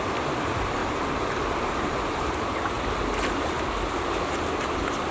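Steady rush of a shallow river flowing over rocks, with a couple of faint clicks around the middle.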